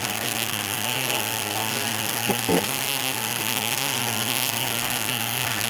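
Steady faint hiss of the shallow water around the waders, with a short faint sound a little under two and a half seconds in.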